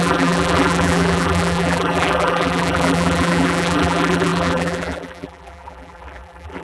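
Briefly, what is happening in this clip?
Fuxtec petrol rotary lawn mower running steadily under load as it cuts and bags the long grass blades and debris loosened by aerating.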